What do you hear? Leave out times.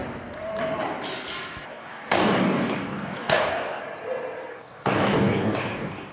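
Skateboard slapping and landing on a gym's wooden floor.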